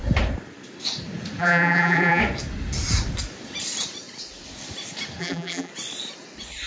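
Elephant calf drinking from a hand-held milk bottle, with short wet sucking clicks at the teat, and one short bleat-like call about one and a half seconds in.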